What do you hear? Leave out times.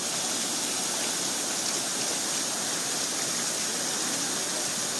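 Waterfall and white-water rapids rushing steadily over rock.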